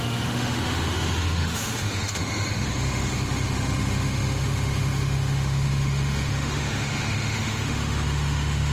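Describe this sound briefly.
Mack CH truck's diesel engine running under load in the cab while the truck drives, its pitch stepping down and up a few times, with a few sharp clicks or knocks and a faint high whistle that rises and falls.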